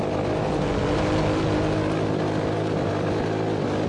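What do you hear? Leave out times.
Tillotson 225 single-cylinder go-kart engine, hard-used and with light headwork, running at high revs through a lap, its pitch rising and falling as the throttle is opened and lifted for corners.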